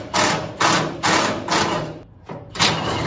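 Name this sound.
ratchet wrench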